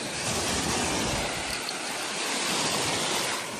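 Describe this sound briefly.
Shallow surf washing up over wet sand, the rush of water swelling and ebbing a few times, with wind buffeting the microphone.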